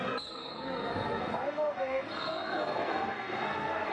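Overlapping voices of spectators and coaches talking and calling out, echoing in a gymnasium.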